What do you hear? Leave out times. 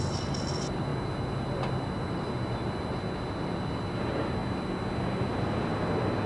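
Steady background rumble of distant city traffic.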